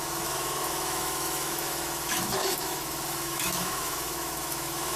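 Kalojam dough balls deep-frying in hot oil, a steady sizzle, with a steady hum underneath. A slotted spoon knocks against the pan twice, about two and a half and three and a half seconds in.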